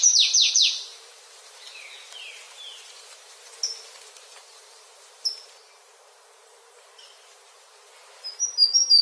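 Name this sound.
songbird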